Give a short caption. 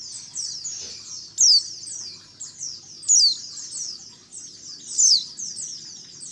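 White-eyes (pleci) calling: a female's repeated short 'cal' call ('ngecal') over the massed chirping of a flock of white-eyes. The sound is a dense, unbroken stream of short, high, falling chirps.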